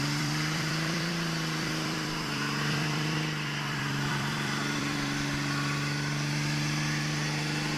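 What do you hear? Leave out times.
Dodge Ram 2500's Cummins inline-six turbo-diesel held at high, steady revs during a burnout.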